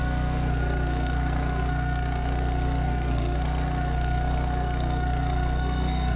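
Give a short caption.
Log splitter's gas engine running steadily, with a steady high whine over the engine note.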